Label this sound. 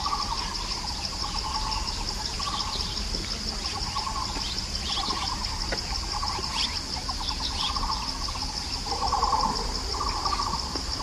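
barbet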